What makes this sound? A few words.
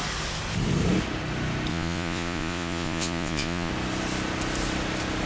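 vehicle engine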